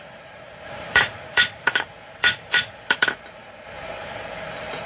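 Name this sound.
hammer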